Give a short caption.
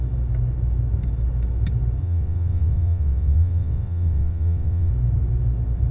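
Metal tweezers clicking against a tiny ceramic plate while dredging food pieces in flour.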